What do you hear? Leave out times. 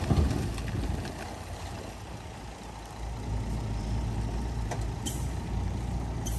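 Heavy diesel earthmoving machinery running, with the engine sound swelling and easing and scattered clanks and knocks of stone and steel.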